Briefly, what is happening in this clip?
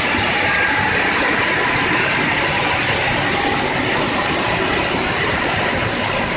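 Water-cooled diamond blade of a CNC bridge saw cutting through a stone block: a loud, steady grinding hiss with a faint whine from the blade.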